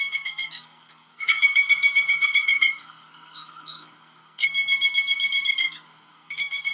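Lesser flameback woodpecker calling: a fast trill of about eight notes a second, given in four bursts of a second or so each, with a few faint higher chirps in the pause near the middle.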